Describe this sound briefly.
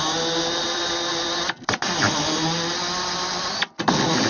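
Power ratchet spinning U-bolt nuts off a leaf spring's U-bolts, running in four spurts with short pauses between, its pitch wavering as the nut turns. A few faint clicks come before the first spurt.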